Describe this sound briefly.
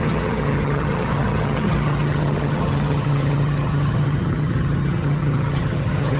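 Bad Boy ZT Elite zero-turn mower's engine running steadily while mowing grass.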